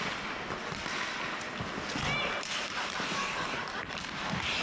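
Ice hockey play heard from the rink boards: skate blades scraping the ice and repeated sharp clacks of sticks and puck, echoing in the arena.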